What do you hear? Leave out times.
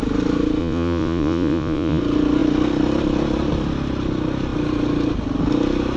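Dirt bike engine running steadily at trail-riding pace.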